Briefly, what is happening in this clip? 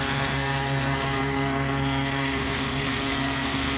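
Trailer-mounted pressure washer's engine running steadily under load, with the hiss of the high-pressure water spraying from the wand onto brick.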